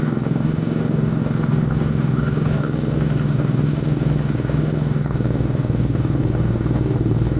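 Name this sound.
generator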